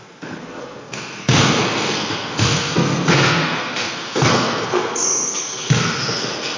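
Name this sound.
basketball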